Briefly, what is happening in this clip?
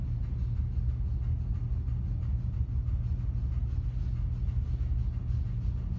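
Steady air-conditioner hum, with a quick, even series of short forced puffs of breath through the nose: Kapalbhati breathing, small exhalations driven by the abdomen.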